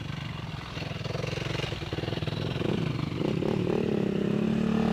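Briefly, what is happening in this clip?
Dirt bike engines running and revving.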